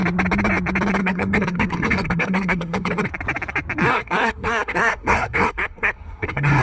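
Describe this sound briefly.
Hunters' mallard duck calls blown hard and fast: rapid feed chatter and runs of hen quacks, with several calls going at once.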